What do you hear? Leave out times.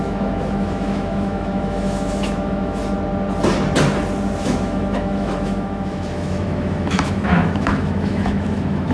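Steady hum of bakery machinery in a small workroom, with scattered sharp clinks and knocks of metal baking trays and racks being handled.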